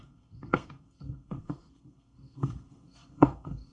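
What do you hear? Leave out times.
Chef's knife chopping through cooked chicken breast onto a plastic cutting board: a dozen or so irregular knocks of the blade hitting the board.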